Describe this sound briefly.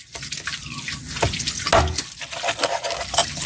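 A meat cleaver chopping a chicken into pieces on a board.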